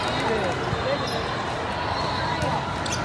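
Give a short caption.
Busy indoor volleyball-hall din: a steady wash of many voices, with frequent sharp slaps of volleyballs being hit and bouncing off the courts throughout.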